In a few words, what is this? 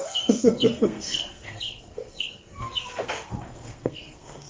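bird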